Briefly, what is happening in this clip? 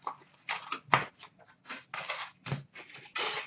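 Hands handling a cardboard box of hockey cards and its packs: a run of short, irregular rustles, scrapes and taps as the packs are taken out and set down in a stack.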